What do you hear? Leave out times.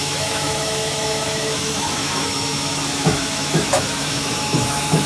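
Mazak INTEGREX 200-IV multitasking lathe running.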